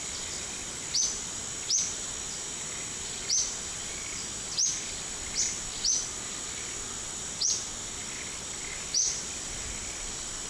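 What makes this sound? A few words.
bird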